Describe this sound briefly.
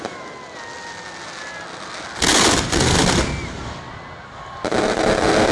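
Large fireworks going off at close range.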